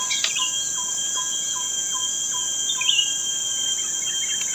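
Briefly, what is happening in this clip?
Insects droning steadily, a continuous high whine.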